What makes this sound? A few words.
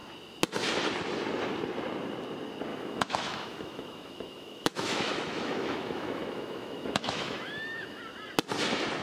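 fireworks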